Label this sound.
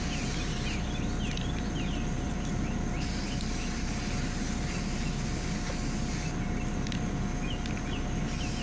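spray paint can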